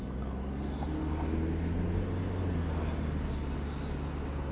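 Car driving, a steady low engine and road drone heard from inside the cabin.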